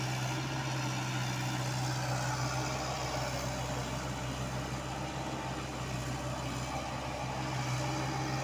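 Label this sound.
excavator engine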